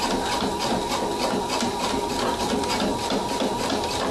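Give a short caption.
Computerised sewing machine running, its needle clicking rapidly and evenly over a steady motor whine as it stitches back and forth to lock down a fabric strap.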